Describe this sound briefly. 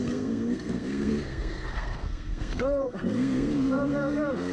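Yamaha YZ250 two-stroke dirt bike engine, ridden hard, its pitch rising and falling over and over as the throttle is worked. The throttle is chopped briefly a few times.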